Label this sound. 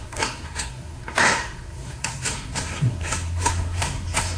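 ratchet wrench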